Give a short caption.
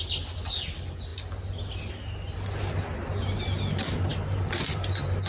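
Ferro rod on a survival necklace struck with its small striker to throw sparks onto a cotton-and-wax fire starter.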